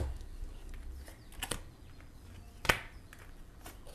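Oracle cards being handled and laid down on a cloth-covered table: a few soft taps and clicks, the sharpest nearly three seconds in.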